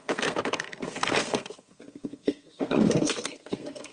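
Handling noise: clicks and rustling of small plastic makeup containers being picked up and opened, with a louder rustle about three seconds in.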